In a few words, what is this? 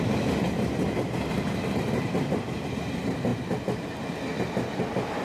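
train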